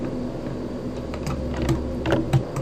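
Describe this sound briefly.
Computer keyboard and mouse clicking.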